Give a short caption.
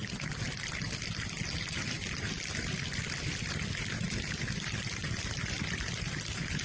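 A rainstorm imitated by a large choir with their hands: a dense patter of finger snaps that grows steadily thicker and louder, like rain building.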